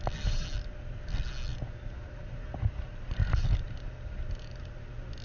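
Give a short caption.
Spinning reel being cranked to retrieve a jig.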